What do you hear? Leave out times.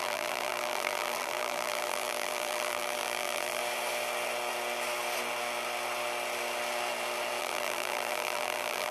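Lionel operating sawmill accessory running, a loud, steady mechanical buzz with an even hum as its mechanism carries the logs along the platform.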